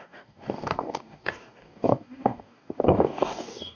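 A soft, collapsible HydraPak one-litre water bottle being rolled up and squeezed in the hands, giving irregular crinkling and rustling. An insect is buzzing close by.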